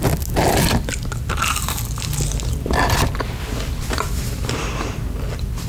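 Chick-fil-A waffle fries being bitten and chewed right at the microphone: a loud crunchy bite about half a second in, then a run of smaller crunches as they are chewed.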